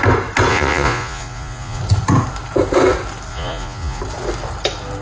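Wooden spoon stirring cooked quinoa and knocking against the side of a stainless steel pot: a quick run of sharp knocks in the first second, then a few more between two and three seconds in.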